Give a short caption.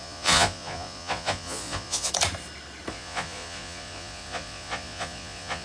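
Clicks and clatter of a 3.5-inch floppy disk being swapped into the laptop's floppy drive.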